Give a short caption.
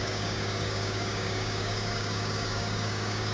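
International Harvester 1255 tractor's six-cylinder diesel engine running steadily at road speed, heard from the driver's seat: a constant low drone with road and wind noise over it, unchanging throughout.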